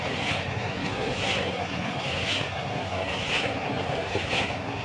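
Pond water splashing in a regular beat, about once a second, as water is churned by hand inside a fish-fry net enclosure, over a steady low motor hum.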